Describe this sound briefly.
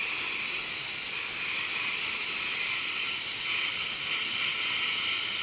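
Plasma cutting torch of an NBC-288 multifunction welder-cutter cutting through sheet steel: a loud, steady high-pitched hiss that cuts in abruptly and holds without a break.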